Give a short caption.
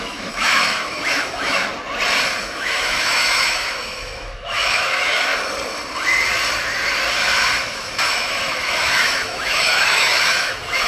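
Brushless MJX Hyper Go H14MK 1/14-scale RC car drifting on a concrete floor: its motor whine surges and eases over and over with the throttle while the drift tires scrub and hiss as it slides through the turns.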